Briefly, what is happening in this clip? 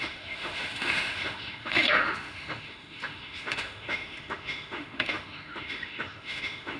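Chickens clucking.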